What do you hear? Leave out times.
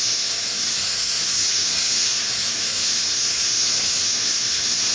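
Rushing floodwater, a steady loud rush of muddy river water.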